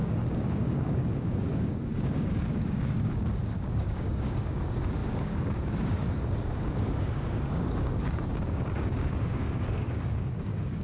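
Wind rush over the microphone mixed with the parallel-twin engine of a 2019 Honda CBR500R cruising at highway speed in sixth gear. It fades out near the end.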